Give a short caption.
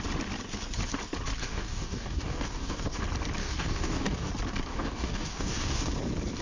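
Mountain bike riding over a dirt trail: tyres rolling and knocking over roots and rocks, the bike rattling, with wind rumbling on the camera microphone throughout.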